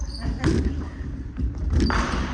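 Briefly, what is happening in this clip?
Basketballs bouncing on a hardwood court, with many sharp bounces throughout, echoing in a large arena. Players' voices call out over the bouncing.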